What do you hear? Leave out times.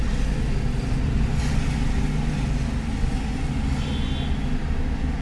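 Car engine idling, a steady low rumble heard from inside the cabin.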